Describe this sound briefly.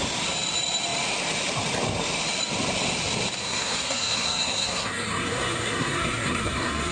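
IVAC industrial vacuum system running steadily while pumping mine sump sludge, a loud even rushing noise.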